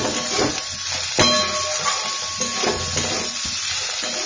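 Chopped spiny gourd pieces sizzling steadily as they fry in hot oil in a steel kadhai while being stirred, with a sharp clink about one and a half seconds in.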